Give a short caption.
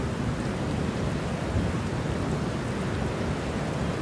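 Steady rain falling through a thunderstorm, with low thunder rumbles.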